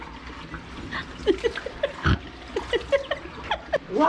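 A person's short gasps, huffs and whimpers, reacting to the burn of a hot pepper in the mouth, with a thump about two seconds in.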